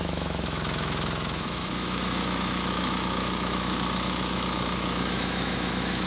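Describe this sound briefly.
Diesel engine of a 1969 Sears Suburban 12 garden tractor running loud and steady through a large turbo muffler.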